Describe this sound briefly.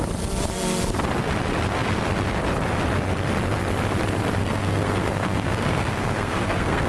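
Remote-controlled multirotor hover craft's electric motors and propellers running with a loud, steady hum, heard from the camera mounted on the craft, with heavy wind rushing on the microphone.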